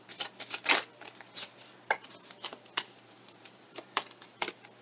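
A tarot deck being shuffled and flicked by hand: a quick run of crisp papery snaps in the first second or so, then single flicks every half second to a second.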